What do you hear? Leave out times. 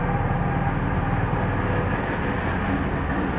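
Steady low rumble of a passing vehicle.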